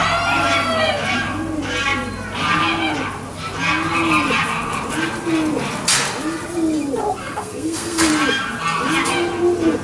Via 1° Maggio, Bernate VA, Italia - Galli, galline e piccioni in concerto
11 December, ~15:00